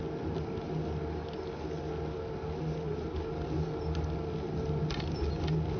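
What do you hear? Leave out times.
A small vehicle motor running at a steady pitch during an uphill climb, with low wind and road rumble.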